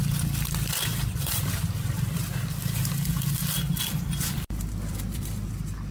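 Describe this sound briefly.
Knife blade cutting through bunches of leafy water-vegetable stems.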